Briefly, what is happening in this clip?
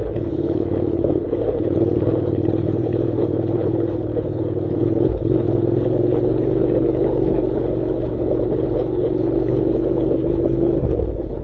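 Honda NC700's parallel-twin engine running as the motorcycle rides over a rocky gravel track, with loose stones clattering under the tyres. The engine note is uneven.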